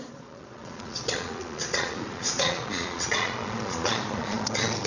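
Irregular light clicks and clinks, a few a second, over a low steady hum.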